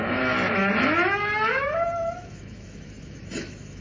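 A door creaking slowly open on its hinges: one drawn-out squeal rising in pitch for about two seconds, then stopping. One short click follows near the end.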